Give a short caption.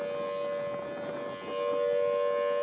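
Federal Signal Thunderbolt 1000BT outdoor warning siren sounding its steady alert, a loud held chord of several tones that does not rise or fall in pitch.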